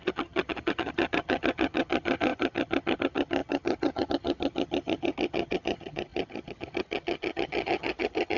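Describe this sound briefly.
Ghost-hunting spirit box sweeping through radio frequencies.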